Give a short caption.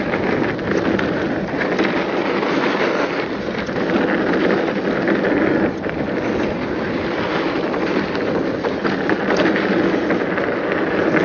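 Hardtail mountain bike riding down a rough trail: a continuous rumble of tyres over dirt and stones, with constant clattering and knocking from the bike over the bumps.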